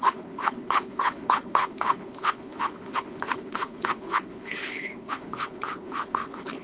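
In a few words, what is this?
coloured pencil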